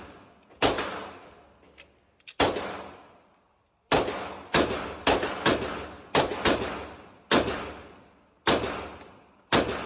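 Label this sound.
pistol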